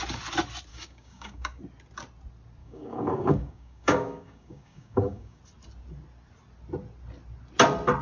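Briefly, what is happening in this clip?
Steel pry bar and wooden rolling logs knocking and scraping against a heavy stone flagstone and the wooden trailer bed in irregular clanks and thuds.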